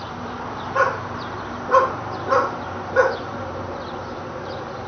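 Dog barking four times, short barks roughly a second apart, starting about a second in.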